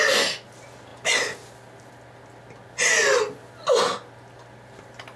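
A woman crying: four gasping, breathy sobs in two pairs, the first at the very start and the second about three seconds in.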